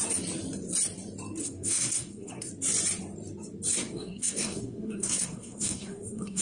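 Vegetable peeler scraping the skin off a raw potato in short repeated strokes, about one or two a second.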